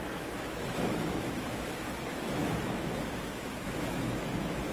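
Dragon boat paddles churning pool water: a steady rushing splash from many paddlers stroking together, swelling slightly with the strokes.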